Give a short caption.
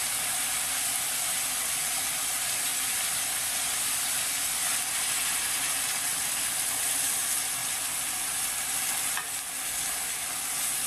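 Garlic cloves and chicken thighs sizzling in hot oil in a frying pan, turned with tongs.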